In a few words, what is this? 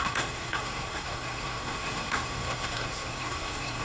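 CPU socket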